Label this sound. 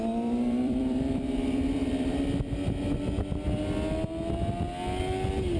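motorcycle engine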